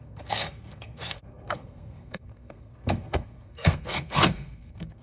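Plastic clicks and knocks as PCV hoses and connectors are pulled off a Chevy 5.3 L V8's intake, then a cordless power tool run briefly a few times, loosening the hose clamp on the intake tube.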